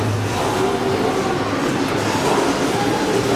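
A KONE MonoSpace machine-room-less traction elevator car in motion: a steady rumble of ride noise inside the car, with a faint low hum.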